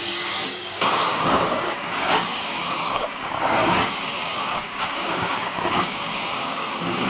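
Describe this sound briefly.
Household vacuum cleaners running. First a steady hum.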